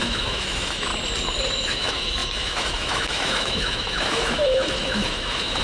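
Forest ambience: a steady high insect drone, with a few short low hooting calls in the second half.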